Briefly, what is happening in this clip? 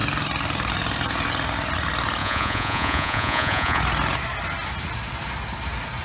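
Boat engine running steadily: a continuous low drone of a small motor boat under way.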